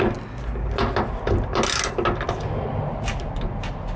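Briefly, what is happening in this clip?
Socket ratchet tightening the bolts of a steel light bracket on a hood hinge, clicking in short, irregular strokes.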